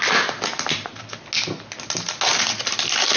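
Crinkly plastic wrapper being torn and pulled off a small plastic blind-box capsule. It makes a run of crackles and sharp clicks, busiest in the second half.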